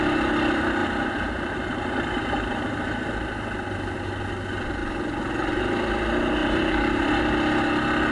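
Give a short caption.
A 1996 Yamaha Kodiak ATV's single-cylinder four-stroke engine running steadily on the throttle.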